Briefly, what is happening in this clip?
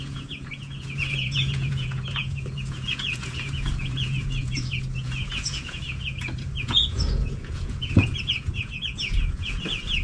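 A brood of 10-day-old broiler chicks peeping constantly, many short high chirps overlapping without a break, over a low steady hum.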